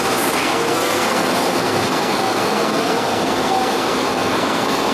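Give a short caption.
MTR metro train (an M-Train electric multiple unit) running through the station without stopping: steady loud wheel-and-rail noise with a traction-motor whine that glides up in pitch.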